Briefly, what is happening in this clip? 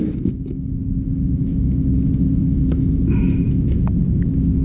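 A steady low rumble with a constant hum running through it, and scattered clicks and knocks of things being handled.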